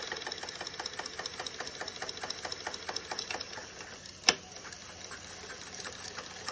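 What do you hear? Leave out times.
Jensen 25GR toy steam engine running, its piston and flywheel going at a rapid, even beat.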